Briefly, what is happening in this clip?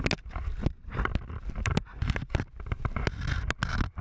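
A crocodilian biting down on a camera: a series of irregular sharp knocks and clacks as its teeth and jaws work on the camera body, over a low rumble of handling noise.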